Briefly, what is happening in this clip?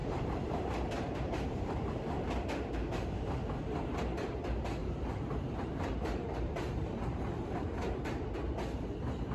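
New York City subway train running through the station with a loud, steady rumble.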